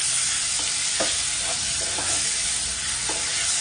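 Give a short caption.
A spatula stirring a frying mixture of chopped tomatoes, onions and cashews in a nonstick pan: a steady sizzling hiss with irregular clicks of the spatula against the pan.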